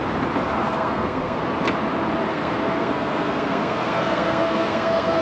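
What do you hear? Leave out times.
Escalator running, with a steady mechanical hum and a fine rapid clatter from its moving steps.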